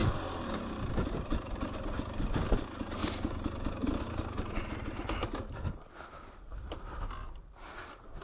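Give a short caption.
A 2021 Husqvarna TE250i two-stroke dirt bike engine is heard under way, its revs rising and falling with the throttle, while knocks and clatter from the bike over rough ground come through.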